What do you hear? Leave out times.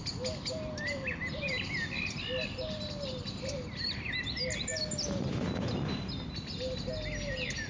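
Birdsong ambience: many small birds chirping and twittering.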